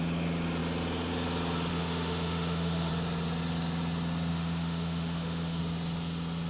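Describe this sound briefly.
Road roller's engine running steadily at a constant pitch.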